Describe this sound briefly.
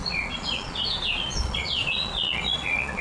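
A small songbird singing in long phrases of quick, varied chirping notes.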